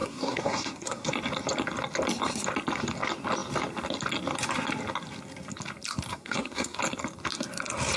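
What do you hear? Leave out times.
Close-miked eating of marinated pork ribs and cold noodles in iced broth.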